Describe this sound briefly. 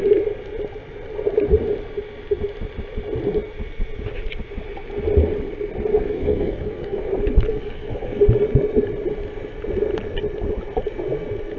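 Muffled underwater sound picked up by a submerged camera: water moving and gurgling, a steady hum whose loudness swells and falls, and scattered clicks.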